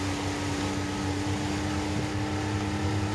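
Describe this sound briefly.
Motorboat engine running steadily, with wind and water noise over it.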